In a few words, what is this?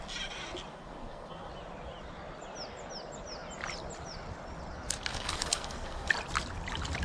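water splashing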